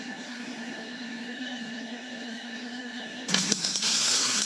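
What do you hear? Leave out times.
A Lincoln 180HD wire-feed welder's arc crackling and sizzling steadily as a root pass is laid on thick steel.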